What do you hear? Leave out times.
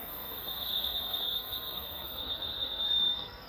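Steel wheels of a receding New Jersey Transit passenger train squealing on a curve.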